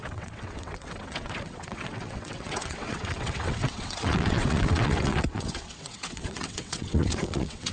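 Rain and wind noise under a supercell thunderstorm, an unsteady rush with low rumbling. It grows louder for about a second, around halfway through, then ends in a sharp knock, and a few more knocks follow near the end.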